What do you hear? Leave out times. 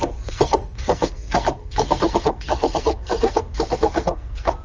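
Backpack crop sprayer's small pump running, a rapid steady pulsing buzz, while fungicide is sprayed onto plants.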